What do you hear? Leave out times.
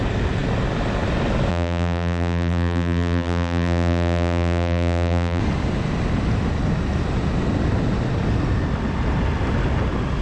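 KTM 1290 Super Adventure's V-twin engine running under way, mixed with wind and road noise on the bike-mounted camera's microphone. The engine note rises and falls a little a few times as the throttle changes.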